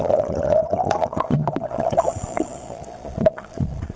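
Underwater sound beneath a boat hull: a steady, wavering hum with scattered sharp clicks and bubbling, typical of a scuba diver's breathing regulator and exhaled bubbles heard through the water.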